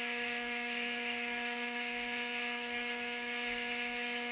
Sound effects > Objects / House appliances
blender motor mode 2
A blender spinning at the speed 2. Recorded with Zoom H6 and SGH-6 Shotgun mic capsule.
blender, blending, kitchen, motor